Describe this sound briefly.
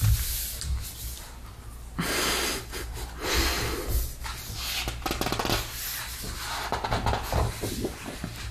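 Pages of a large hardcover book being turned and smoothed by hand: paper rustling and swishing in several bursts, with hands rubbing over the pages and a few soft taps.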